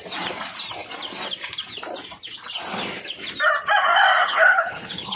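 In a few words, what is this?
chicken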